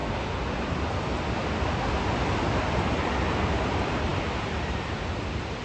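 Steady rushing outdoor noise, swelling a little in the middle, with no distinct calls or knocks.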